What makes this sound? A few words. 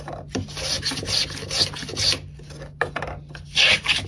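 hand sanding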